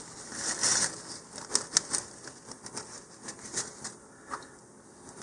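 Light handling noise as a glue bottle and a cardboard rocket body tube are put down on a cutting mat: a short rustle, then a run of small clicks and taps.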